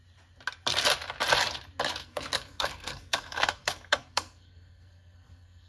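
Spotted babylon snail shells clattering against each other and the wok as they are stir-fried with a wooden spatula: a rapid run of hard clacks starting about half a second in and stopping shortly before the end, after which only a faint steady background remains.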